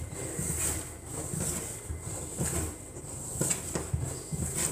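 Hands kneading a soft whole-wheat sourdough dough on a countertop: faint, soft thuds and squishes about once a second as the dough is pressed and folded.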